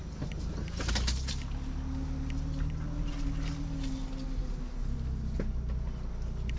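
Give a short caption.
2021 Ford Bronco's engine running at low speed, its pitch rising and falling gently as it crawls over a rough dirt trail in four-low. Scattered knocks and rattles come from the vehicle.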